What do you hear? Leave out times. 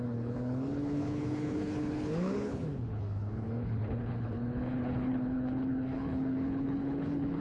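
Arctic Cat snowmobile engine running steadily under way, heard from the sled itself.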